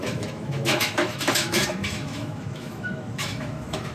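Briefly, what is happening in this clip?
Irregular metallic clicks, clinks and knocks as a steel hinge is handled and pressed against a stainless steel washing-machine drum.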